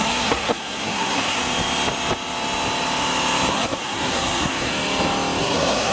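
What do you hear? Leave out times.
MerCruiser 5.0 MPI V8 sterndrive engine (260 hp, Bravo III drive) opened up to wide-open throttle, growing steadily louder as it climbs toward almost 5,000 RPM, with rushing wind and water under it. A few brief knocks come through along the way.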